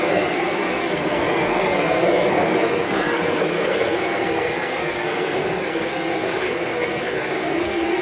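Shark Ultralight Pet corded stick vacuum running steadily, a rush of air with a high, steady motor whine over it.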